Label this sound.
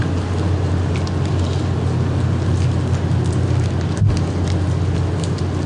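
hum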